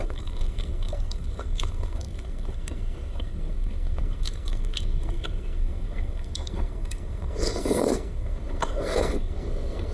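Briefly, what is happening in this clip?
Close-miked chewing of a mouthful of butter chicken and naan: wet mouth clicks and smacks throughout.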